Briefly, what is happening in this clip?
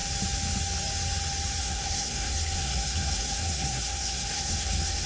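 Steady background hiss with a low hum and a thin, faint steady tone, with no distinct sound event.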